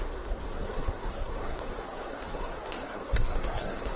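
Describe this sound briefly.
Steady rain falling in a forest.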